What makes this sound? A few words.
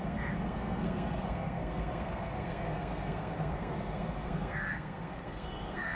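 jet engine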